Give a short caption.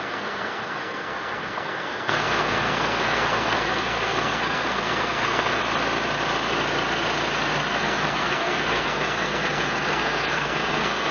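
Floodwater rushing through a swollen drainage channel: a steady noisy rush.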